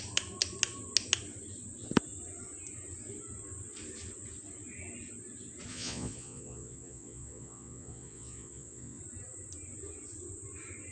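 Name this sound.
clicks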